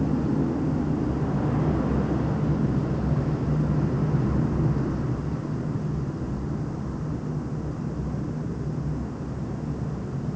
Soundscapes > Urban
Volgograd.Wind13.12.2025
Strong wind recorded inside the yard with Zoom H5Studio
ambience, field-recording, wind